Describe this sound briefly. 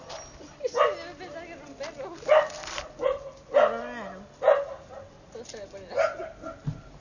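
Small long-haired terrier-type dog barking at cats.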